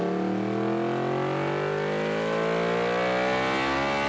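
Yamaha R1's crossplane inline-four engine revving through an Arrow exhaust, its pitch climbing steadily as the revs rise.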